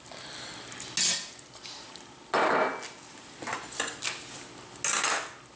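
A metal serving spoon clinking and scraping against a cast-iron Dutch oven and a plate as food is dished out. There are three sharp clatters, the loudest about two and a half seconds in with a short ring after it, and lighter ticks between them.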